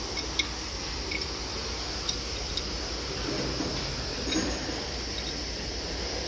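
Repair-shop ambience: a steady low hum and hiss, with a few faint metallic clinks scattered through it.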